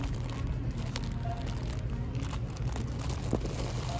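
Plastic bags of milk chocolate chips crinkling as they are grabbed and pulled out of a cardboard display box, with a steady low hum underneath.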